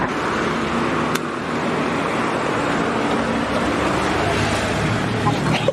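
Steady road-traffic noise and the low, even running of a passenger jeepney's engine as people climb aboard, with a few sharp knocks near the end.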